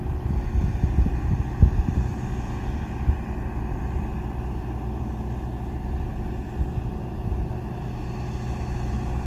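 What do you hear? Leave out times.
Chairlift running: a steady low mechanical hum from the haul rope and lift machinery.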